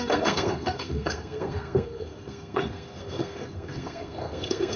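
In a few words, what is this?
cutlery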